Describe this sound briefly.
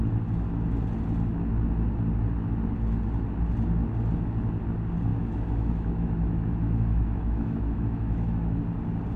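Electric fan running steadily: a constant low motor hum under an even rush of moving air.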